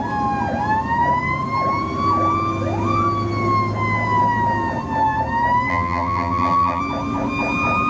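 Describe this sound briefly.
Fire truck siren wailing.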